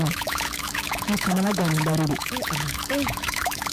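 Water pouring or running steadily as a loud, even rush, with a person's voice talking over it.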